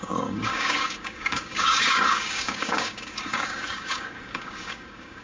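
Paper rustling and crinkling as a large kit instruction booklet is handled and its pages are shifted, in a run of uneven rustles that are loudest about two seconds in and die away near the end.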